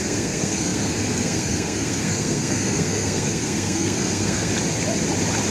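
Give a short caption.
Steady rushing noise of wind and lake water, even throughout.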